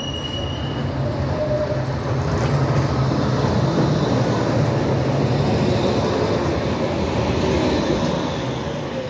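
Low-floor ZET tram (CroTram TMK 2200) running on street track past the stop at close range: a steady motor and wheel hum that builds as it comes alongside, then fades as it slows, with a faint falling whine near the end as it brakes to a halt.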